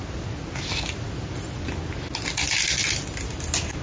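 Thin plastic sticker sheets being handled, with a short burst of crisp crinkling and rustling a little over two seconds in and a small rustle near the end.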